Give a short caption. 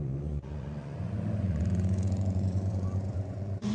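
Deep, steady rumble of car engines and exhausts.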